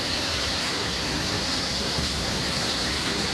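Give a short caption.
Steady, dense hiss of hurricane wind and driving rain, unbroken throughout.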